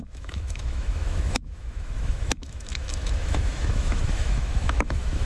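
A small hammer striking a rock nodule several times, sharp cracking knocks at uneven intervals, as the nodule is split open in search of a fossil inside. Steady low wind rumble on the microphone underneath.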